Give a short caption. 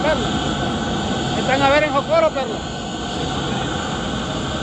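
Steady, loud drone of running machinery, holding several even tones without change.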